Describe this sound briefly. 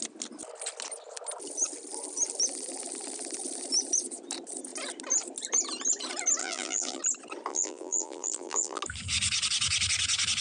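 Wet scouring sponge scrubbing the steel arms of an old car jack: irregular rubbing strokes with small high squeaks.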